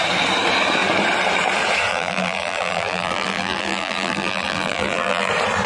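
Old three-wheel steel-drum road roller running as it rolls over rows of full glass liquor bottles, a steady noise with scattered small cracks of glass breaking under the drum.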